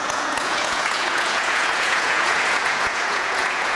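A small group of people applauding steadily.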